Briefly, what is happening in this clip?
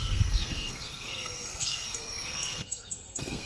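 Birds chirping and calling outdoors, with a few soft knocks as a kettle and camp stove are handled.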